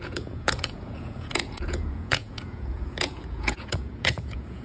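Fingerboard tricks on a hard surface: about seven sharp, irregularly spaced clacks as the small deck and its metal trucks pop and land.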